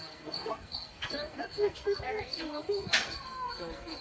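People talking beside an animal pen, with one short high-pitched cry that falls in pitch about three seconds in.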